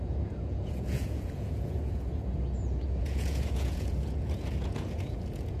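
Outdoor ambience: a steady low rumble with a few faint bird chirps, and a burst of clothing rustling against the microphone about three and a half seconds in.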